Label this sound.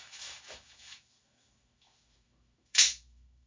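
scissors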